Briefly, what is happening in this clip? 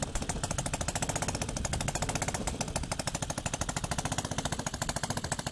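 Stihl 4-MIX single-cylinder four-stroke engine, converted for RC use, running on a test stand and spinning a propeller.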